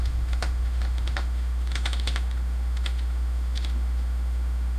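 Computer keyboard typing: irregular key clicks, over a steady low hum.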